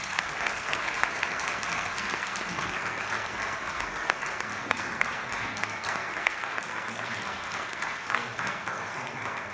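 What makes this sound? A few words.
applause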